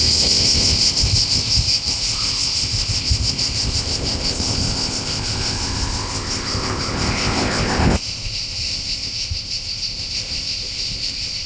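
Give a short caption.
Cicadas buzzing in a loud, high, finely pulsing drone that never lets up, with a low rumble underneath at times.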